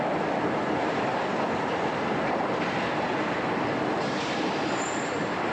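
Paris Metro train running past along an underground station platform, with a loud, steady rumble of wheels on rails. A brief, high wheel squeal comes about five seconds in.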